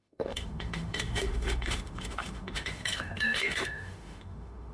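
A metal trowel and soil clinking and scraping against a glass jar as the jar is filled with soil. A quick run of sharp clinks has a brief glassy ring about three and a half seconds in, and it stops near the four-second mark.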